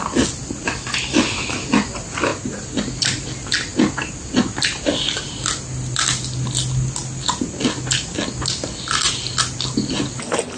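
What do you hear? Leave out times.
A person chewing mouthfuls of rice eaten by hand, with many short, irregular mouth clicks.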